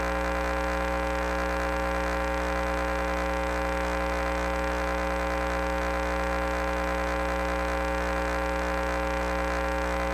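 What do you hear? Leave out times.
Steady electrical hum made of several constant tones with a faint hiss above, unchanging throughout.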